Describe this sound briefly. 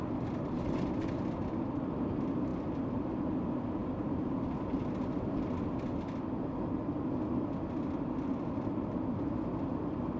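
Steady road and engine noise inside a moving car, a low even rumble of tyres and engine, with a few brief faint swishes along the way.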